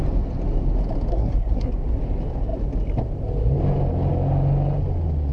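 Cabin sound of a Chevrolet Chevette 1.6 on the move: its four-cylinder engine running under way with heavy road and wind noise, settling into a clearer steady hum about three and a half seconds in.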